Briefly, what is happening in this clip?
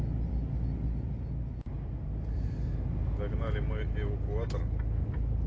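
Steady low drone of a heavy truck's engine and tyres heard from inside the cab at highway speed, with faint intermittent voices over it.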